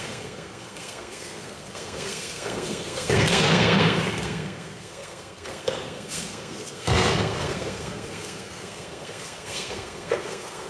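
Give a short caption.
Aikido breakfalls.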